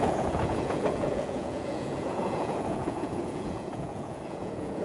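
Commuter passenger train passing close by: a loud, steady rumble of wheels on the rails with faint clicking over the rail joints. It cuts off suddenly at the end.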